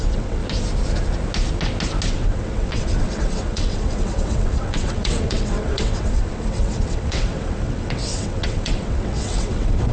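Chalk writing on a chalkboard: irregular taps and short scratchy strokes as letters are written, with two longer scrapes near the end as the heading is underlined.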